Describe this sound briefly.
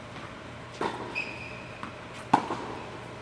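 Tennis ball struck by rackets in a doubles rally in a large indoor tennis hall.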